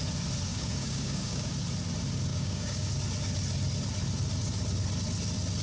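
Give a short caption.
A pair of GE AC4400CW diesel-electric locomotives, each with a 16-cylinder GE 7FDL diesel, running as they approach; a steady low engine drone that grows gradually louder as they come closer.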